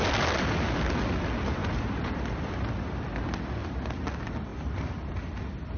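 A huge explosion: loud, continuous rumble just after the blast, with scattered sharp cracks from smaller secondary blasts in the fireball near the middle.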